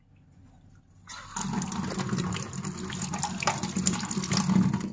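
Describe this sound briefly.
Kitchen knife knocking on a wooden cutting board, a handful of separate sharp knocks spread over the stretch.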